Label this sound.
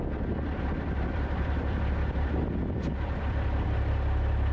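truck engine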